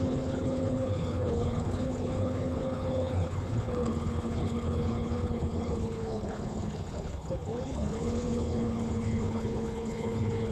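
JCB 3DX backhoe loader's diesel engine running steadily at raised revs while the backhoe arm digs. The engine note sags briefly about seven seconds in and then picks back up.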